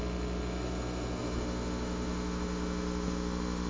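Steady electrical mains hum: a constant low buzz with many overtones and a faint hiss, unchanging throughout.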